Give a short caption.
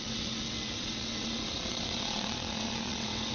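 Quad (ATV) engine running steadily under way.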